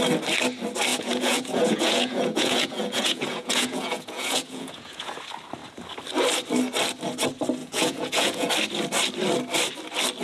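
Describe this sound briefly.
A hand saw cutting through a log in steady back-and-forth strokes, with a couple of short pauses.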